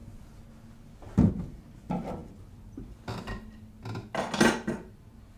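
A handful of irregular knocks and clatters, like small hard objects being handled and set down, with the loudest cluster of them near the end.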